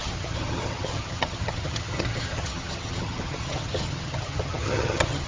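Pencil drawing on sketchbook paper: a run of faint, irregular scratchy strokes.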